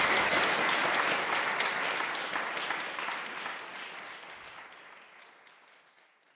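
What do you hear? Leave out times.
Audience applauding.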